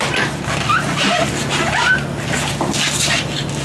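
Electric car polisher with a foam pad running steadily while polish is spread over a door panel, a low even hum, with several sharp clicks and knocks scattered through it from the machine and its cord being handled.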